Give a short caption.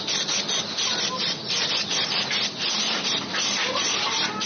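Aerosol spray-paint can (Sapporo) hissing in quick, repeated short bursts as gold paint is sprayed onto a motorcycle wheel rim.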